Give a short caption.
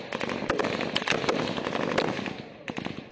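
Close, sustained rifle and automatic-weapon fire.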